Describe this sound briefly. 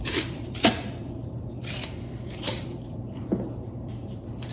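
Wide white tape being peeled off its roll, torn and pressed onto a countertop: a string of short, irregular ripping and crackling noises.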